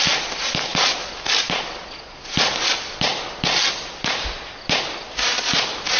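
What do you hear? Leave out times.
Pyro King F-16 200-gram firework cake firing its 36 shots.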